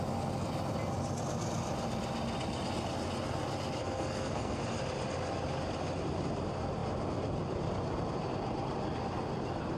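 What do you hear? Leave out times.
CSX diesel freight locomotive's air horn blowing for a grade crossing over the engine's hum.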